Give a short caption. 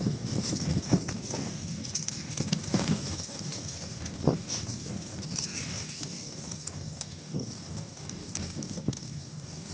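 Bicycle ridden over a rough, leaf-covered dirt trail: tyres crunching through dry leaves.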